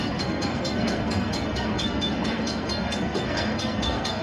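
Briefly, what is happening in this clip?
Freight train cars rolling steadily past on the rails: a continuous rumble and rattle of wheels and car bodies.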